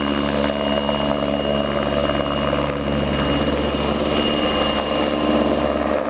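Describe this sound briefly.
PZL W-3 Sokół helicopter in flight: a steady beat from its rotor with the noise of its twin turbine engines.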